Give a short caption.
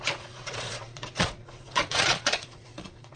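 Plastic casing of an Epson XP-340 inkjet printer being pried and handled with a screwdriver: scattered clicks, snaps and knocks of plastic parts.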